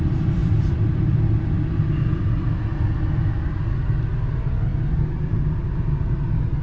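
Car cabin noise: the engine and tyres of a moving car make a steady low rumble, heard from inside the car.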